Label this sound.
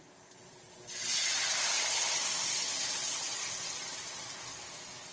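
sizzling pan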